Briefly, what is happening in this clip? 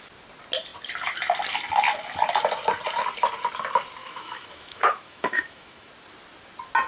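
Sake poured from a glass bottle into a small metal cup.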